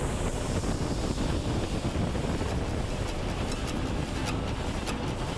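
Wind rushing over the camera microphone of a motorcycle riding at motorway speed: a loud, steady roar of wind and road noise, with a few faint ticks in the second half.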